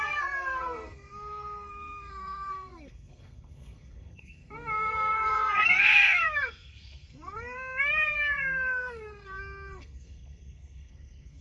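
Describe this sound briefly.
Two cats squaring off nose to nose, trading long, drawn-out yowls (caterwauling) that rise and fall in pitch.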